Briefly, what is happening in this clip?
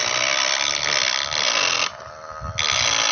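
Small electric motor taken from a broken hair clipper, spinning a rotary burr that grinds into a wooden board as an engraving tool.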